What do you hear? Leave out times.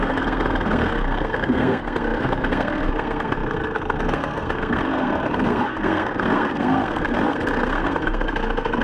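Enduro dirt bike engine revving up and down continuously under load as it is ridden over rough forest ground, with occasional knocks and rattles from the bike.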